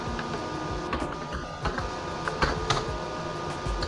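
Computer keyboard keys being typed: a handful of separate keystrokes over a faint, steady background hum.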